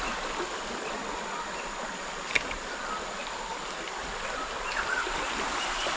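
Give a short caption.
A stream of water flowing steadily.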